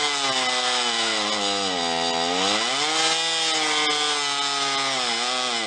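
Stihl MS460 two-stroke chainsaw with a poorly ported cylinder and an expansion-chamber pipe, run at full throttle on a chainsaw dyno. The engine speed sags under the dyno's brake load about one and a half seconds in, climbs back, dips again near the end, then cuts off abruptly.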